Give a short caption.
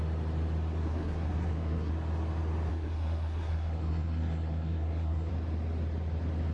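Engine and propeller of a small single-engine training plane in cruise, a steady deep drone heard inside the cabin.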